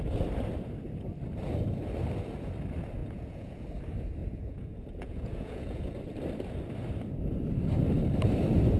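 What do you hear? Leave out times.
Wind rushing over the microphone of a skier's body-worn camera during a fast run, with skis hissing and scraping over packed snow through the turns.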